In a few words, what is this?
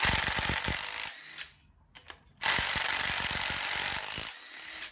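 impact wrench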